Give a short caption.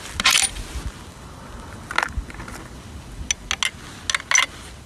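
Scattered metallic clicks and clacks from a scoped bolt-action rifle being handled, irregularly spaced.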